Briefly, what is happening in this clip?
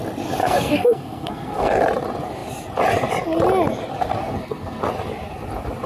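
Scooter wheels rolling over a concrete footpath, a steady rolling noise broken by irregular knocks as the wheels cross joints and cracks in the pavement.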